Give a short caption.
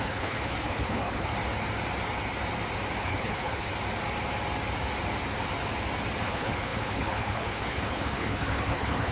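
Cog railway locomotive's biodiesel engine running steadily, a loud mechanical drone.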